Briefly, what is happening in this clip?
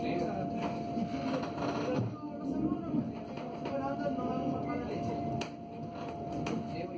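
Cabin of an Alstom Aptis battery-electric bus under way, its two rear-wheel hub traction motors giving a steady electric whine over road noise and cabin rattle.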